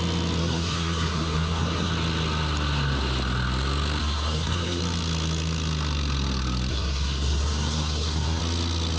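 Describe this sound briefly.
Ventrac compact tractor engine running hard, driving a KC220 stump grinder. Its pitch sags briefly several times and recovers, the engine loading down as the cutting wheel bites into the stump.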